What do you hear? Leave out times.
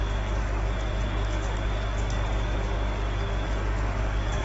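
Scattered faint clicks of a computer mouse over a steady low electrical hum and a faint high whine.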